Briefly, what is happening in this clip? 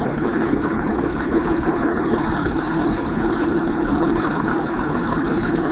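Evinrude 150 hp outboard motor on a bass boat running steadily at an even speed, with a steady hum.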